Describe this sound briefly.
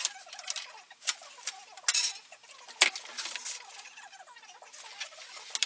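A brief logo sound with a falling whine.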